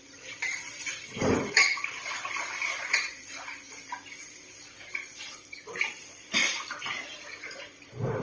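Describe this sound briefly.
Rice being washed by hand in a rice-cooker inner pot under a running kitchen tap: water running and splashing.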